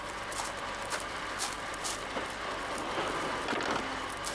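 Footsteps crunching on gravel, short crackling steps about every half second. A louder clatter a little before the end as a van's sliding side door is pulled open.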